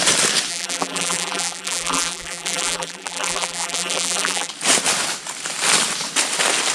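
Footsteps crunching through dry leaves and undergrowth, an irregular crunch roughly every half second.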